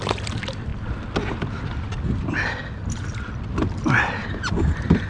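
Knocks, clicks and rattles of gear being handled aboard a plastic fishing kayak, with two brief noisy swishes a few seconds in, over a low steady rumble.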